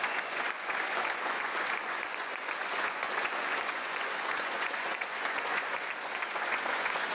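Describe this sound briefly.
A packed audience applauding and cheering, a dense, steady clatter of clapping.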